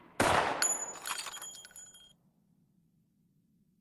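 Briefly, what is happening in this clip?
Four single rifle shots from scoped sniper rifles, each ringing out with a short echo.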